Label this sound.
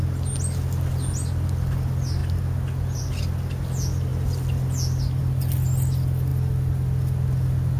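sparrow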